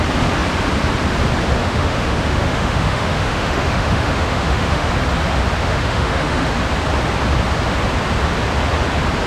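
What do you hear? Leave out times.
Steady rush of flowing river water.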